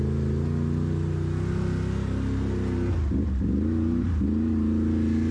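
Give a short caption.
Can-Am ATV engine running under way, mostly at steady revs. The revs drop and climb back several times as the throttle is let off and picked up again.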